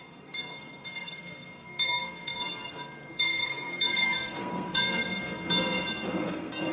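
The bell of the 1894 Baldwin steam locomotive Fred Gurley ringing about twice a second as the train pulls into the station. From about the middle on, the rumble of the engine and cars passing close joins it.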